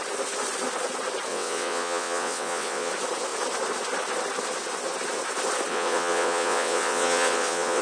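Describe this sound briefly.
A swarm of honey bees buzzing at close range: a steady, dense hum of thousands of bees crawling over each other into their new hive.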